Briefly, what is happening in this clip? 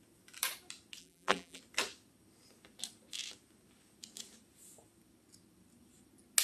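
Scattered light clicks and taps of an RC car's rear wing mount being handled and screwed together with a hex driver.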